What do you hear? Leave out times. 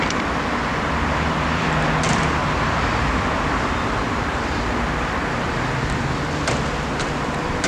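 Steady city background noise with a low hum, broken by a few short sharp clicks or knocks.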